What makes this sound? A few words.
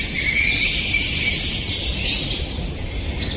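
birds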